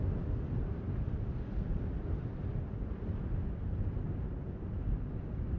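Low, uneven rumble of wind buffeting the microphone, with no clear engine tone.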